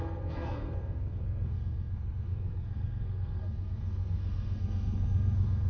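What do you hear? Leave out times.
A grade-crossing warning bell rings steadily as the gates come down.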